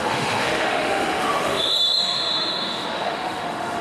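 A referee's whistle blown in one long steady blast, starting sharply a little before halfway and held for about two seconds, over the echoing noise of the indoor court.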